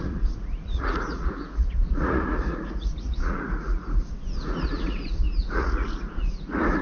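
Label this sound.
breathing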